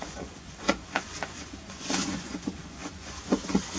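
Scattered small clicks and rustling of a cable connector being handled and fitted onto a tr(u)SDX QRP transceiver.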